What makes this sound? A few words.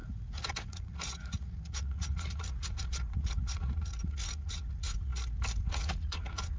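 ratchet wrench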